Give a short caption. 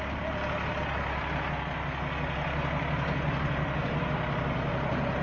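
Heavy vehicle engine idling: a steady, even low rumble.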